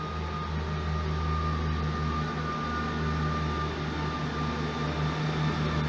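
East Midlands Trains Class 158 diesel multiple unit pulling into the platform: a steady low diesel engine hum with a high whine above it that falls slightly in pitch, growing louder as the train comes closer.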